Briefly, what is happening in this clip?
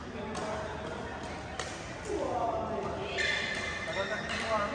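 Badminton rackets striking a shuttlecock.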